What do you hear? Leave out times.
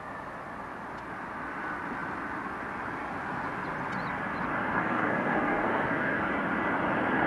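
Jet airliner's engines, a broad roar that grows steadily louder as the aircraft approaches and comes close.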